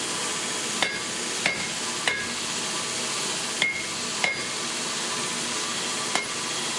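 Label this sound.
hammer on anvil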